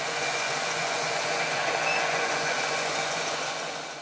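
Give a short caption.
Milling machine spindle motor running steadily with a low hum and a thin high whine.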